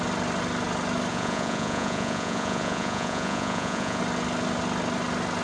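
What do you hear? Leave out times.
Cine film projector running: a steady motor hum with a fast mechanical whirr from the film transport, unchanged throughout.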